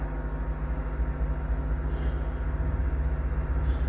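A steady low hum with a slight fast flutter and no speech.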